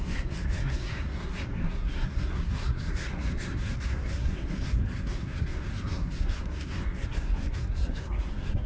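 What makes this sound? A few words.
scrubbing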